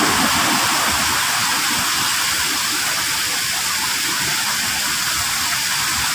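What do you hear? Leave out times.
Small garden rock waterfall, water splashing steadily down the stones into a shallow pond as an even hiss.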